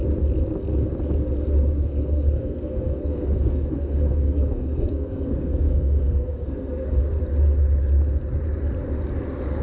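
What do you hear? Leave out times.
Wind rumbling over a bicycle-mounted GoPro's microphone at riding speed, with a steady hum of tyres rolling on the road.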